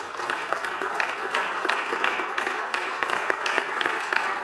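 Applause from the assembly: many people clapping steadily.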